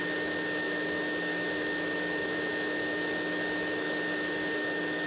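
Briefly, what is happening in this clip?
Battery-powered model aircraft's electric motor and propeller running steadily at cruise, a constant whine over rushing propeller and air noise, picked up close by the onboard camera.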